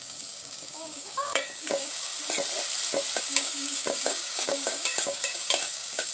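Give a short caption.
Chopped tomatoes, onions and green chillies sizzling in a metal pot while a metal spoon stirs them, clicking and scraping against the pot many times.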